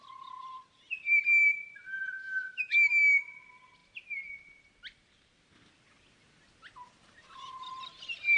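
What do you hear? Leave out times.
Birdsong: a mix of chirps, quick sweeps and short clear whistles.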